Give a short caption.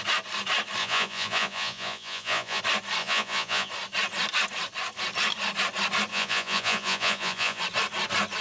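Hand saw cutting through a peeled dead-tree pole in steady, rapid back-and-forth strokes.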